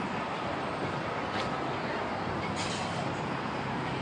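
Steady rushing noise from aboard a spinning spider-style amusement ride in motion, with short hissing bursts about one and a half and three seconds in.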